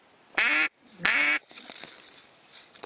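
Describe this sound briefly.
Duck call blown by a hunter: four loud quacks in two pairs, each falling in pitch.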